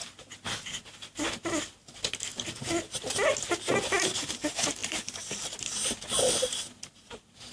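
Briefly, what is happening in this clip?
Very young puppies giving short, high squeaks and whimpers as they crawl and scuffle over each other, with the rustle and scratch of their paws on towels.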